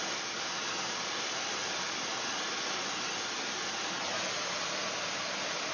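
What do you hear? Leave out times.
Steady, loud rushing hiss of a flame-spray metalizing gun's gas and air jet spraying metal onto a lathe-turned motor shaft.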